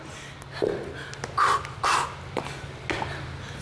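A person working out with dumbbells: two hard, breathy exhalations about midway through, with a few sharp knocks and taps around them, over a steady low hum.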